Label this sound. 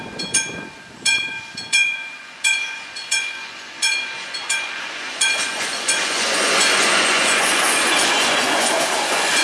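crossing bell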